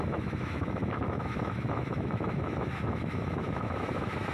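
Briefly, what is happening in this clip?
Bus engine and road noise heard from inside the cabin, a continuous steady drone with a low hum.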